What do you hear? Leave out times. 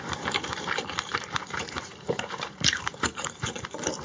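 Close-miked chewing of raw croaker sashimi: a steady run of small wet clicks and crunches.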